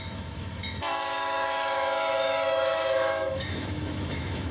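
Diesel freight locomotive's air horn sounding one long, steady blast for the grade crossing as the lead unit reaches the road. The blast cuts off about three and a half seconds in, leaving the rumble of the locomotive and train rolling past.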